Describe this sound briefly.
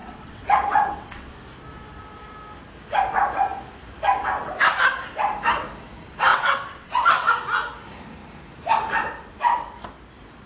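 Dogs barking in short, repeated bursts and clusters.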